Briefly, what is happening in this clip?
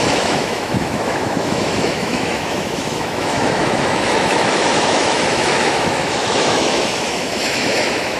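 Sea waves washing onto a beach.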